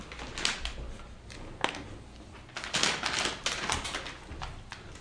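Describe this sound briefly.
Rustling and crinkling of paper and thick manila envelopes being handled and passed from one person to another, in uneven bursts.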